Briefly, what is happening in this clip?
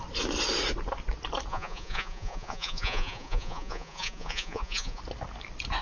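Close-miked eating sounds: wet chewing and lip smacking on saucy meat, with frequent small clicks.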